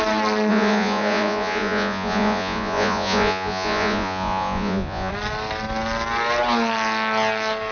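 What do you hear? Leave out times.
Pilot-RC Laser 103-inch aerobatic model plane's GP 123 petrol engine with MTW tuned pipes, running at a steady high pitch.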